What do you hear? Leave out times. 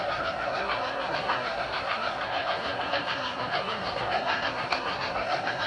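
O gauge model steam locomotive running on three-rail track.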